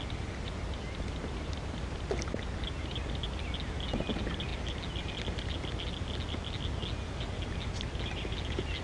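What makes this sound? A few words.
frog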